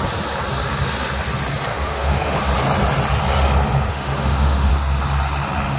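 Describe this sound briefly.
Regional Express twin-turboprop airliner's engines and propellers running on the airfield: a steady, loud low drone under a hiss.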